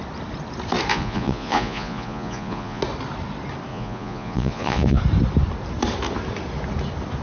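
Tennis ball struck back and forth with racquets in a grass-court rally: a string of sharp pops about a second apart. Heavier low thumps of a player's footwork come a little past the middle.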